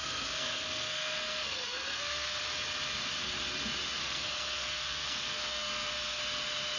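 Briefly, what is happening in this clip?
Corded hammer drill boring into a concrete beam, running steadily at full speed.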